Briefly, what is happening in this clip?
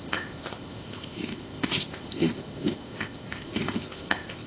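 Pembroke Welsh Corgi gnawing a caribou antler: irregular clicks and scrapes of teeth on hard antler.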